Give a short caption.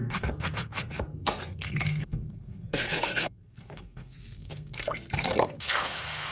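Short cut-together bursts of a fork beating yellow batter in a wooden bowl.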